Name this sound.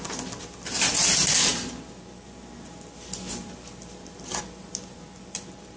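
room tone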